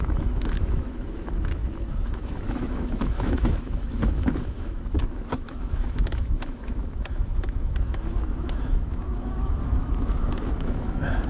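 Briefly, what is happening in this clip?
Mountain bike riding a rocky single-track trail: tyres rolling over loose stone, with frequent sharp knocks and rattles from the bike, under a heavy rumble of wind on the microphone.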